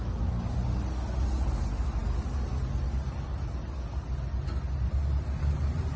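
Street traffic: cars passing on a wet road, heard as a steady low rumble with tyre hiss. It cuts off suddenly near the end.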